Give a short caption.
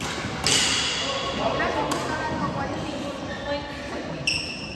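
Badminton rally.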